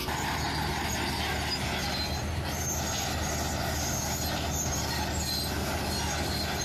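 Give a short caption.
Heavy road-construction machinery running steadily: a diesel engine drone under a rough, continuous grinding noise.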